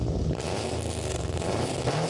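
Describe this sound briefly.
A 2005 Subaru Impreza's turbocharged flat-four boxer engine.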